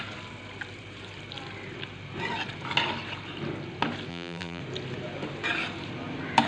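Chicken pieces frying in masala in a metal pot, stirred with a metal spoon: a steady sizzle with irregular scrapes and clinks of the spoon against the pot.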